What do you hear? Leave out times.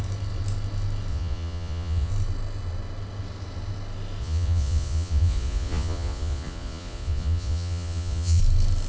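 Small hobby servos of a 3D-printed robot arm buzzing low while holding and shifting position as the arm is lined up.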